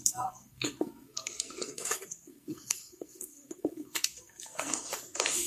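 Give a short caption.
A person chewing soft noodles and bread close to the microphone: quiet wet mouth clicks and lip smacks.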